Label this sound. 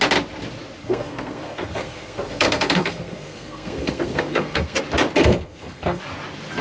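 footsteps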